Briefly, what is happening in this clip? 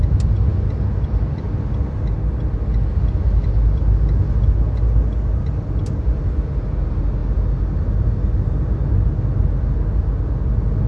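Car driving at highway speed, heard from inside the cabin: a steady low rumble of tyres, road and engine.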